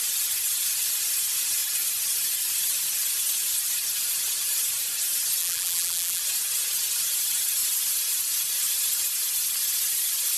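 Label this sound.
sizzling meat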